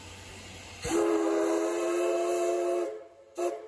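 Steam whistle of the 1941 Hitachi-built C11 tank locomotive C11 207 sounding one long, steady blast of several tones at once for about two seconds, starting about a second in, over a steady hiss. A short sharp burst follows near the end.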